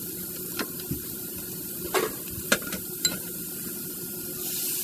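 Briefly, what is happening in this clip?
Kitchen cooking sounds: a steady hiss with a low hum under it, and scattered sharp clinks of a utensil against cookware.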